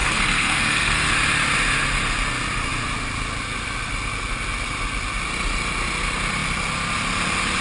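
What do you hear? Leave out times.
Kawasaki KLX250 single-cylinder dirt bike engine running at a steady cruise, mostly buried under wind rushing over the camera microphone.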